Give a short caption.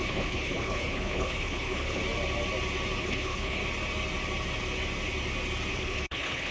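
Fire engines' diesel engines idling, a steady low rumble, with faint voices in the background.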